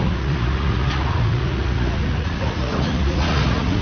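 Busy street-eatery ambience: a steady low hum of street traffic under background chatter of diners.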